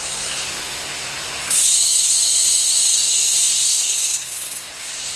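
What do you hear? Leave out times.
Cicadas shrilling in a forest, in cycles.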